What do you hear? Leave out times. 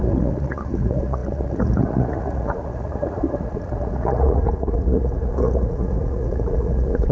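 Muffled underwater sound picked up by a camera in the sea.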